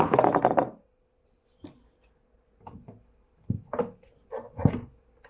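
Hands handling the plastic case and control board of a variable frequency drive: a short rustle at the start, then scattered clicks and knocks. A faint steady hum runs underneath.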